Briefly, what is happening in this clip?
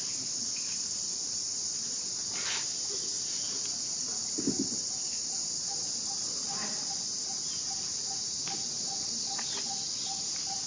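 A steady, high-pitched insect chorus drones without a break.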